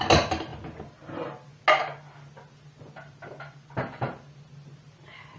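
Kitchen clatter: a short noisy burst at the start, then a sharp knock about two seconds in and a few lighter clicks and knocks of dishes and utensils, over a faint steady hum.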